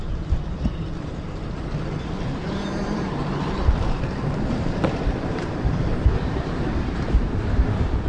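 Roadside traffic noise: a steady low rumble of passing vehicles, with one sharp click about halfway through.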